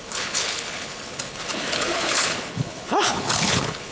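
Paper wrapping being torn and pulled off a package, in two stretches of rustling, followed about three seconds in by an exclaimed "Oh".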